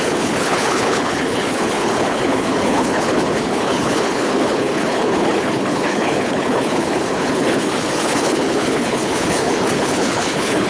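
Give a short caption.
Freight train cars rolling past at close range: steel wheels on rail making a steady loud rumble and rattle, with a regular clicking as each set of wheels goes by.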